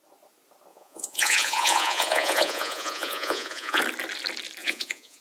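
Coffee poured into a cup: a splashing pour starts about a second in, runs for about four seconds and stops, leaving a few faint drips.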